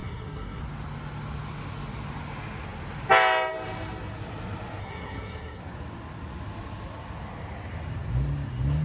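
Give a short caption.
Diesel train at a station.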